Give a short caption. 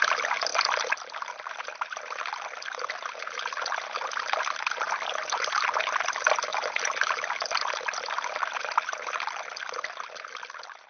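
Water trickling and splashing from a garden fountain, a steady watery wash.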